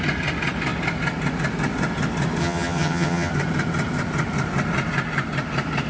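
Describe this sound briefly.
ALCO-type Indian Railways diesel locomotive running as it passes with its train: a heavy engine sound with a fast rhythmic chug.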